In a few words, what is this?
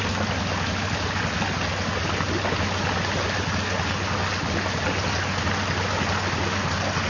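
boat engine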